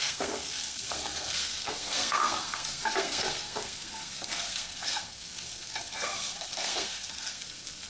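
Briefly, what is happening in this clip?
Sliced boiled chicken sizzling in melted butter in a non-stick frying pan. A plastic spatula scrapes and knocks against the pan now and then as the chicken is stirred.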